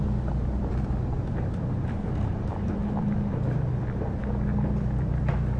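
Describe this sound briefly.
Low, steady droning ambient soundscape: a sustained deep hum under a soft hiss, with scattered faint clicks.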